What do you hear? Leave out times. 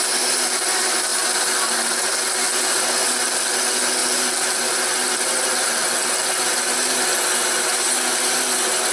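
Nardini metal lathe running steadily while a bit in its tailstock drill chuck bores the centre hole of an aluminium pulley: motor and gearbox hum under the rubbing scrape of the drill cutting, the spindle at about 400 rpm for drilling.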